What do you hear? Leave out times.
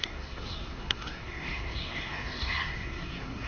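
Small birds chirping and twittering in many short, repeated notes, over a steady low background rumble.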